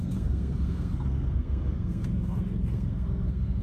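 Car engine idling, heard inside the cabin as a steady low rumble, with a few faint clicks.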